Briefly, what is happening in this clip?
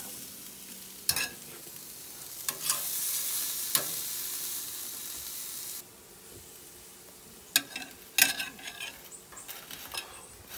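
Marinated bluefin tuna steaks sizzling on hot grill grates, with metal tongs clicking and scraping on the grate as the pieces are lifted off.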